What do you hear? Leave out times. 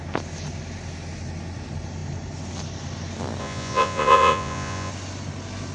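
Steady low engine and road drone of a car heard from inside the cabin.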